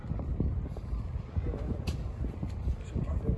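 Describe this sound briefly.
Wind buffeting the microphone, a loud irregular low rumble with gusty crackles.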